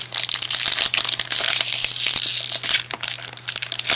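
Foil wrapper of a Pokémon Gym Challenge booster pack crinkling and tearing as it is opened by hand: a dense run of crackles that eases briefly shortly before the end.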